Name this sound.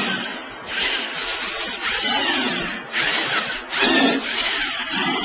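robot motor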